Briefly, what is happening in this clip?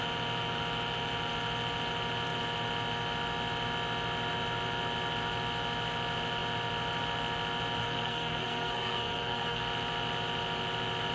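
Steady electric hum of a small motor, with several fixed tones and no change in level or pitch.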